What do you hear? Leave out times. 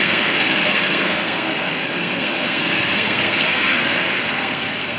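PKP Intercity passenger coaches rolling past at close range as the train slows into a station: a loud, steady rush of wheels on rail, swelling and easing gently.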